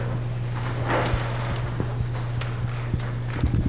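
Steady low mains hum from the hall's sound system, with faint rustling and a few soft knocks from a microphone being handled, the knocks grouped near the end.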